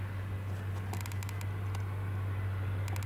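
Claas Jaguar forage harvester and Case IH tractor running together while chopping maize into the trailer, a steady low engine drone under a noisy rush. Two short bursts of rapid clicking rattle come through, about a second in and again past three seconds.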